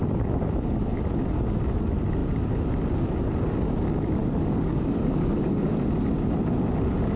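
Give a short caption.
Longboard wheels rolling fast on asphalt, a steady low roar mixed with wind buffeting the microphone.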